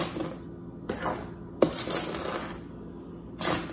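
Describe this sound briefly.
A mixing spoon scraping and knocking against a metal mixing bowl while dry cake ingredients are stirred.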